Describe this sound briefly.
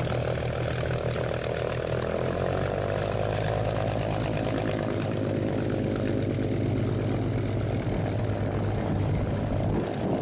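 Supermarine Spitfire FR Mk.XVIIIe's Rolls-Royce Griffon V12 engine running at low power as the fighter taxis, propeller turning, a steady low engine note.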